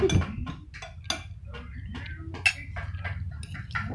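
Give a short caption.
Metal spoon clinking and scraping against a plate in irregular taps.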